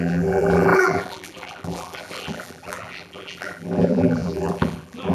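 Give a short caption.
A dog talking back in drawn-out, voice-like calls.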